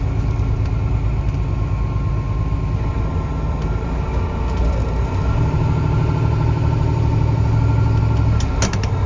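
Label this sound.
bus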